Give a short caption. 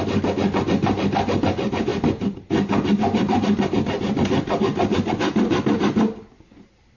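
Hand-held saw blade cutting along the length of a PVC pipe with rapid back-and-forth strokes. It goes in two long runs with a short pause between.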